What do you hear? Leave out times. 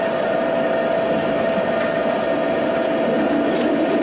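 Tatra T6 tram running at speed, heard from the driver's cab.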